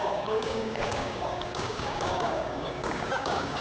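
Scattered thuds and slaps in a gymnasium: basketballs bouncing on the hardwood court and players slapping their sides, with faint background voices.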